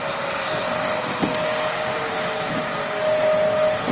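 Outdoor tornado warning siren sounding for a tornado warning: one steady tone that swells and fades, over a constant rush of wind and road noise.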